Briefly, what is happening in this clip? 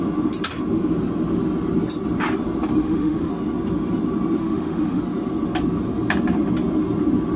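Propane gas forge burner running with a steady rushing noise. Now and then there is a sharp metal clink as hot steel is worked with tongs and a bar in a bench vise.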